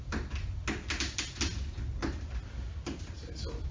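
Irregular light clicks, taps and scuffs of a rubber shower-panel gasket being pressed by hand onto the edge of a glass wet-room panel, over a steady low hum.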